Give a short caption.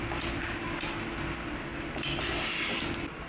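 Hands handling wooden parts on a crosscut sled: a few light knocks and clicks.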